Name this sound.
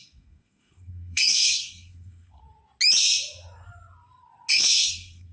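lovebird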